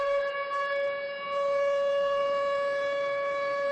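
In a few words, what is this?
siren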